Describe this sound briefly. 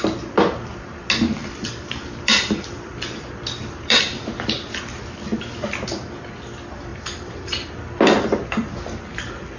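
Spoons and chopsticks clinking and scraping against ceramic and stainless steel bowls while eating: irregular sharp clinks, a few ringing briefly.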